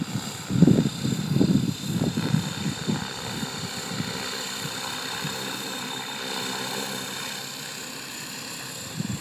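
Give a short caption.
Radio-controlled model helicopter flying overhead: a steady high-pitched motor whine over a low rotor hum.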